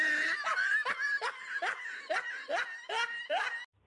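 A person laughing hard: a held high note, then a quick run of about eight short, rising 'ha's, cut off abruptly just before the end.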